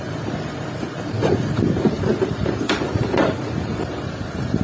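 A hand tool knocking and clicking on the bolts of a Honda Beat scooter's plastic engine fan cover, with scattered soft knocks and two sharp clicks about half a second apart near the middle.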